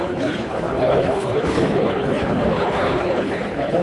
Politických vězňů, Nové Město, Česko - Ambience in Kantýna restaurant
Busy afternoon in Kantýna restaurant/cantine. People eating, chatting. Dishes and cutlery.
Zoom H2n, 2CH, on table.
Hlavní město Praha, Praha, Česká republika, 5 July 2019